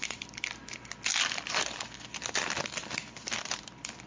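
A baseball card pack's foil wrapper being torn open and crinkled in the hands, a dense run of irregular crackles, loudest about one and a half seconds in. The cards are then slid out of the wrapper.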